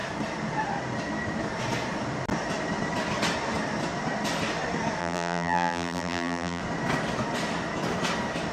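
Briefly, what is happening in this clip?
Continuous machine-shop noise: machinery running with a faint steady whine, overlaid with frequent metallic clanks and rattles as a heavy steel shaft hanging on a crane chain is worked into an old lathe.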